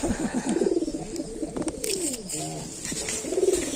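Pigeons cooing faintly, in repeated low calls.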